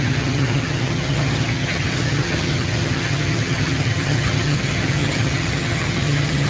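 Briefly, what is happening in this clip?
Steady low drone of running engine machinery, with an even hiss over it and no clear impacts.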